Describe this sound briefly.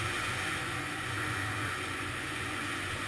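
Honda ATC 250R three-wheeler's two-stroke single-cylinder engine running under way.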